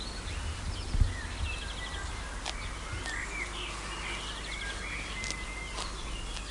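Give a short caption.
Songbirds singing and chirping throughout, many short calls, glides and trills overlapping, over a steady low rumble.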